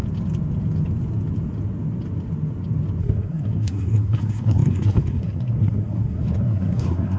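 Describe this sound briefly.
Cabin sound of a BMW F80 M3's twin-turbo S55 inline-six, fitted with upgraded Pure Turbos, cruising with a steady low drone under the road noise.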